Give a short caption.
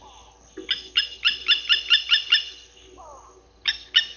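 Blacksmith lapwing calling.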